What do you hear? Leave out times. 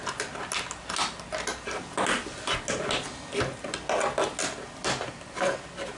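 K'nex plastic rods and connectors clicking and snapping together and knocking on a wooden tabletop: irregular sharp clicks.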